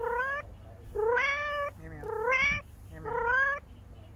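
Domestic tabby cat meowing four times in quick succession, each meow about half a second long and rising in pitch at its start.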